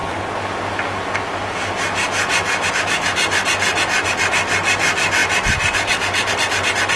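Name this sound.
file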